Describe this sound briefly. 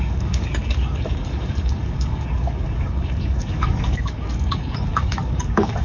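A few sharp knocks and clicks of camp gear and items being handled.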